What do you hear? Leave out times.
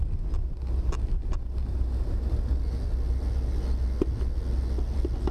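Wind buffeting the microphone of a camera mounted on a moving bicycle: a steady low rumble under a faint hiss from the ride.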